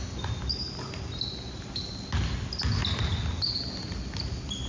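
Basketball game on a hardwood gym floor: sneakers squeaking in short high chirps, with the ball thudding on the court in a few sharp knocks about two and a half to three seconds in.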